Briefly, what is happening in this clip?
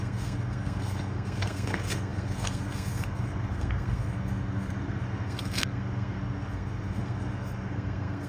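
Scattered light taps, clicks and paper rustles from hands handling paper items on a desk, a few sharper ones standing out, over a steady low hum.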